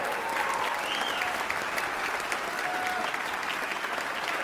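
Concert-hall audience applauding steadily with many hands clapping at once.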